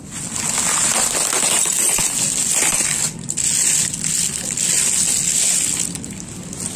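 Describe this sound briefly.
Bubble wrap and plastic film crinkling and crackling in irregular bursts as tape-wrapped packaging is cut and pulled off an exhaust pipe, with a few sharp clicks.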